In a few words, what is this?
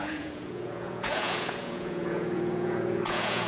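kick impact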